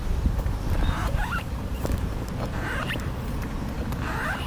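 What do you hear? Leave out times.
Manual wheelchair rolling along a concrete sidewalk: a steady low rumble.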